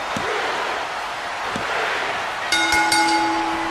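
Steady arena crowd noise with two soft thumps in the first half, then a ring bell struck several times in quick succession about two-thirds of the way in, ringing on for over a second: the bell signals the end of the match after the pinfall.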